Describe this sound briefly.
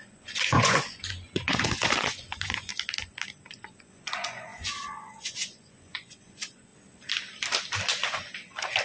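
Wooden pestle crushing and grinding food in a clay mortar: irregular crunching strokes in short clusters with gaps between.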